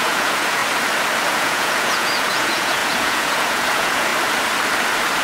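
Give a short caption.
Waterfalls pouring into a pool: a steady, even rush of falling water, with a few faint high chirps now and then.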